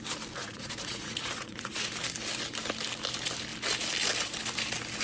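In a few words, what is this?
tissue paper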